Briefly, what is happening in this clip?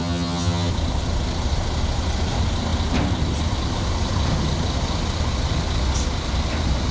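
Heavy diesel coach engine running low and steady as the coach crawls forward onto a ferry deck, with a few faint clicks.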